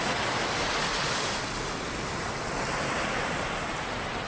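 Steady rushing surf of ocean waves, an even wash of noise without distinct breaks.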